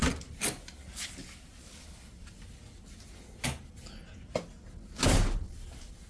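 Clicks and knocks of a front door being handled and opened, with one louder thump about four and a half seconds in.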